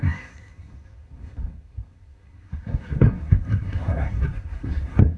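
Pizza dough being kneaded vigorously by hand in a plastic mixing bowl: the dough slaps and is pressed against the bowl, and the bowl knocks on the worktop in an irregular run of thuds that starts about two and a half seconds in after a quiet stretch.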